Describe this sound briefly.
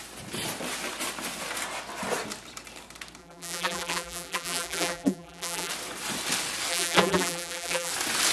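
Printer packing being handled: polystyrene foam end blocks and a plastic bag rubbing and crinkling against the printer and cardboard, with several short knocks.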